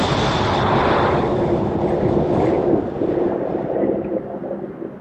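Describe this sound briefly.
Road traffic noise: a vehicle passing close with a rush of tyre and engine noise that starts suddenly.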